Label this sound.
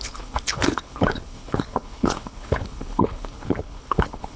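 swallowing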